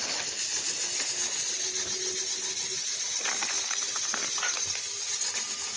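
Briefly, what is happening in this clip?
A steady hiss throughout.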